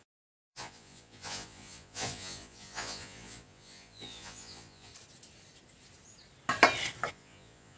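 Wooden rolling pin rolling out a thin sheet of dough on a wooden board: soft rubbing and light knocks, with a louder clatter about three-quarters through.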